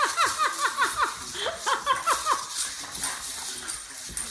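A dog yipping in a quick run of short, falling yelps, about five a second, then a few more after a brief pause.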